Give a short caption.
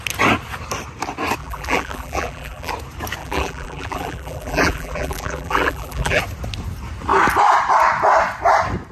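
American bully dog playing tug-of-war with a rope toy, making many short vocal sounds throughout.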